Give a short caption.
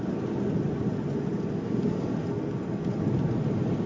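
Car driving at steady speed, heard from inside the cabin: an even engine and tyre rumble.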